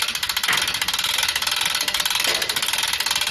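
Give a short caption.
Hand-cranked cable winch ratcheting as it hauls up a hog trap's gate.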